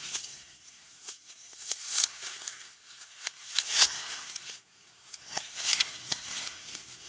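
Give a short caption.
White polystyrene foam snapped and crumpled by hand.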